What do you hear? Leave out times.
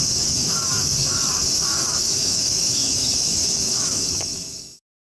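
Steady high-pitched chorus of cicadas.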